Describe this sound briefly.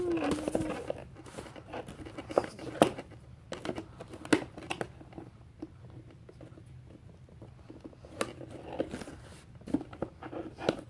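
Toy packaging of plastic and cardboard being pulled and worked at by hand: irregular crinkling, crackling and sharp clicks.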